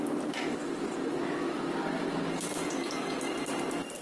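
A few faint clicks and clinks of kitchen utensils against dishes, over a steady low hum: one click about half a second in and a short cluster near the three-second mark.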